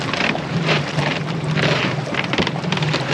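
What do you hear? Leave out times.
A boat's motor running with a steady low hum, with irregular water splashes and wind buffeting the microphone.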